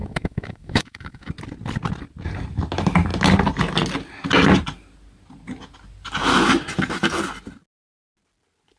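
Small clicks and crunches of a hand tool cutting the wires inside a GU10 bulb's plastic housing and prying its driver board loose, with the loudest sharp snap a little under four and a half seconds in. A short rustle of handling follows a couple of seconds later.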